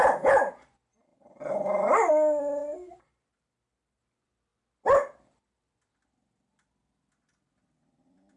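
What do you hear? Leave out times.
A small dog howling in response to sirens: about four long howls, each sliding down in pitch, broken by short yips and barks.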